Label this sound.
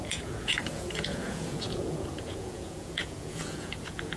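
screwdriver on metal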